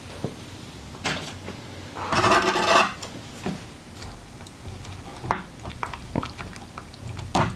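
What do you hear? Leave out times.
Titanium cook kettle and a metal utensil being handled: many sharp metallic clinks and taps, with a few louder scraping clatters as the pot is moved.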